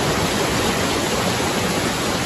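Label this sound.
waterfall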